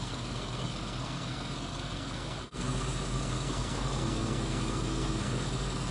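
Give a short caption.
A vehicle engine idling steadily.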